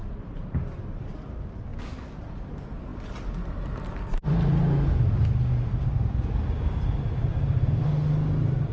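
City street traffic noise; after a sudden cut about halfway through, a louder, steady low rumble of a motor vehicle close by.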